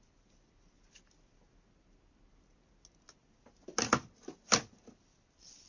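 Hollow clear plastic ornament ball handled in the hands: a quiet stretch, then a short cluster of sharp clicks and taps about three and a half seconds in, the loudest two a little over half a second apart.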